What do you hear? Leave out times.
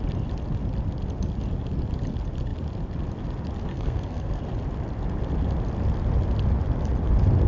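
Wind buffeting the microphone of a GoPro camera carried aloft under a high-altitude balloon: a low, muffled rush that swells and eases in long waves.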